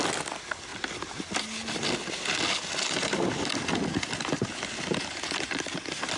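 Snow shovel scraping and pushing snow across the ground, with irregular crunching and crackling strokes of packed snow throughout.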